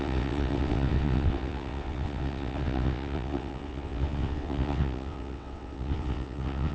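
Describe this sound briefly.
Amtrak Pacific Surfliner bilevel passenger cars rolling past on the rails with a steady rumble and wheel clatter.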